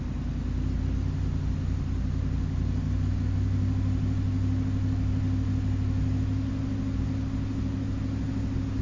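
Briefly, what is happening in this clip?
Ford SVT Lightning's cammed, supercharged 5.4-litre V8 running at a steady raised idle, heard from inside the cab.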